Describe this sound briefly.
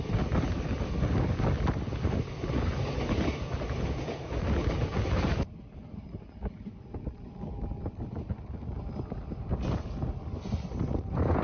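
A moving passenger train running, heard at an open door, with wind buffeting the microphone.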